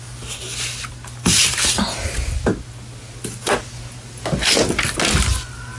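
Handling noises: rustling and several sharp knocks and taps, the loudest a little past the middle, over a steady low hum.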